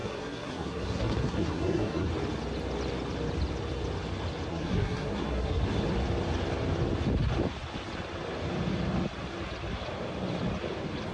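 Large helicopter flying away over the sea, a steady drone of rotor and turbine engines mixed with wind on the microphone. About seven seconds in there is one loud thump of wind hitting the microphone.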